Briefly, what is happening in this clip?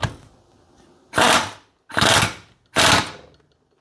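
AirCat 1150 pneumatic impact wrench hammering in three short bursts, torquing the pulley nut down onto an alternator shaft.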